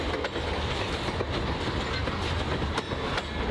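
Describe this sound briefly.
Loaded covered hopper cars of a grain train rolling past close by: a steady rumble of steel wheels on rail, with a rapid clickety-clack of wheels clicking over the rail.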